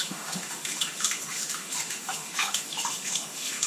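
Wort dripping and trickling from a wet nylon-stocking filter into a fermenter bucket of wort, in many small irregular drips and splashes.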